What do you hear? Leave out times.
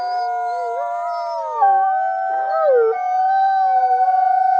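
Wolves howling in chorus: several overlapping long howls, one held steady on a single pitch while others slide up and down around it.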